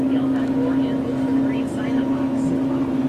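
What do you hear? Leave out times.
A steady mechanical hum that holds one constant pitch, with a fainter, higher whine above it.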